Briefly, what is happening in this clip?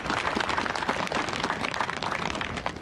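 Audience applauding.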